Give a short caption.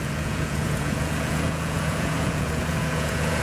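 New Holland T7.270 tractor's six-cylinder diesel engine pulling a reversible plough through stubble under load, a steady drone.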